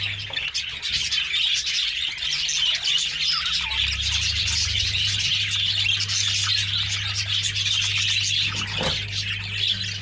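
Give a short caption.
Budgerigars chattering and chirping without pause in a dense, high-pitched warble. A low steady hum sits underneath.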